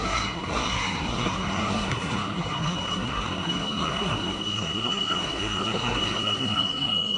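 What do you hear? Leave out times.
R32 subway train running through a tunnel, heard from inside the lead car: a steady low rumble of wheels and motors.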